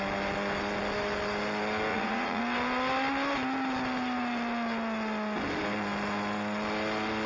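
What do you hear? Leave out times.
Sport motorcycle engine and exhaust under way, heard from the bike: the revs climb and drop sharply with gear changes.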